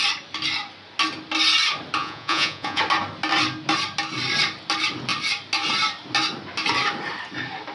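Perforated metal spoon stirring raw rice through water in a metal pot, scraping along the bottom and sides in repeated strokes about two a second. The strokes stop about a second before the end.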